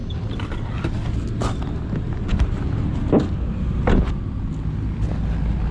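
Two dull thumps about two-thirds of a second apart as a car door is shut, over a steady low rumble of handling and wind noise on the body-worn camera.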